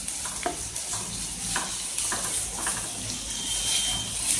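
Chopped onions sizzling in butter in a non-stick kadhai, being fried until just pink. A wooden spatula stirs them, with scattered light scrapes and taps against the pan about once a second.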